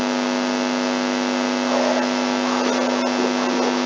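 Steady electrical hum with a stack of even overtones, of the kind a recording picks up from mains power, with faint wavering sounds in the second half.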